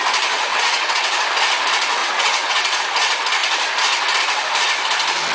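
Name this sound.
passenger train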